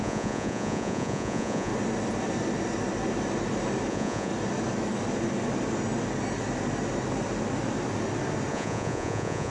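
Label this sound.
room noise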